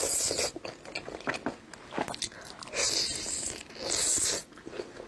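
Close-miked eating: a woman bites and chews food held in her fingers, with wet smacking and crunchy clicks. Short, loud, hissy wet bursts come at the start, about three seconds in and about four seconds in.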